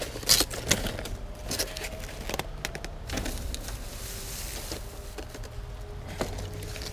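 Rummaging in a dumpster: plastic trash bags rustling and cardboard boxes scraping and knocking, with a sharp knock near the end as a large toy box is handled. A steady low rumble lies underneath.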